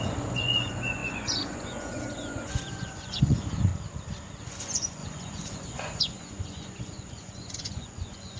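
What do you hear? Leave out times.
Small songbird calling at its nest.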